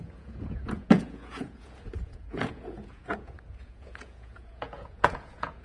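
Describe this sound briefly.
Plastic engine-bay trim covers and their rubber seal strip being pulled off by hand: irregular plastic clicks, clip pops, knocks and scraping.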